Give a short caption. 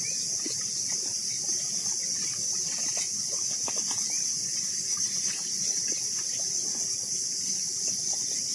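Steady, high-pitched chorus of insects: one continuous shrill drone, with faint scattered clicks beneath it.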